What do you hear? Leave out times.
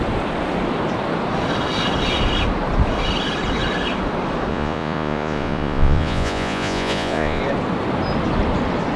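Wind gusting on the microphone in low rumbles over a steady rush of river water.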